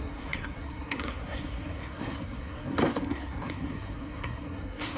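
Scattered light clicks, taps and rustles of leather gloves and paper packaging being handled and set down on a desk, with one sharper knock about halfway through.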